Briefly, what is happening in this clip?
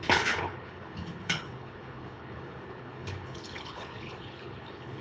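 Milk pouring and cup handling at a steel pot.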